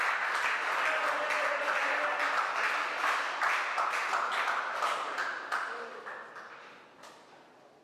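Audience clapping that dies away over the first six seconds or so, followed near the end by a table tennis rally: a few sharp, ringing clicks of the ball off the bats and table.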